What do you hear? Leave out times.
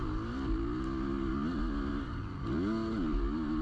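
Motocross dirt bike engine at speed on a track, its pitch rising and falling again and again as the rider opens and closes the throttle and shifts gears, heard from on board the bike.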